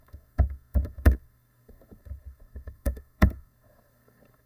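Keystrokes on a computer keyboard: short runs of typing with a few harder key presses, the loudest just before three and a half seconds in, then stopping. A low steady hum runs underneath.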